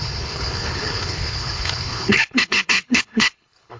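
A quick run of about six duck quacks starting a little over two seconds in, the first one the loudest, over a steady background hiss. The run is typical of hunters calling to circling ducks.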